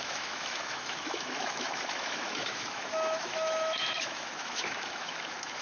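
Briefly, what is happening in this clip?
Water churning and splashing in the wash of a small electric trolling motor's propeller as the boat moves along. The sound is steady, with a few splashy spikes.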